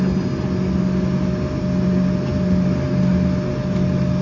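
Inside the cabin of an Embraer EMB-145 regional jet taxiing: the steady drone of its rear-mounted Rolls-Royce AE 3007 turbofans at idle thrust, with a low, slightly wavering hum under an even rush of noise.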